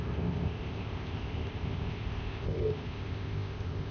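Steady low rumble inside a car's cabin: engine and road noise of the car she is riding in, with a brief single tone about three quarters of the way through.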